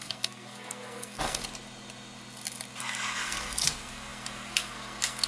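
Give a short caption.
Hot-air rework gun running with a steady hum, under scattered clicks and light knocks as the tablet's glass and display panel are handled and pried apart.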